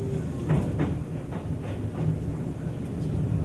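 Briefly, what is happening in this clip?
Izukyu 2100 series electric train heard from on board while running: a steady low rumble of the car on the track, with occasional sharp clacks of the wheels over rail joints.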